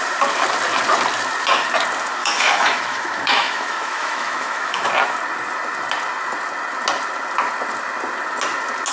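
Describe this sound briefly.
Soy-braised baby potatoes sizzling as the sauce reduces in a pan, with scattered sharp clicks of a wooden spoon stirring against the pan.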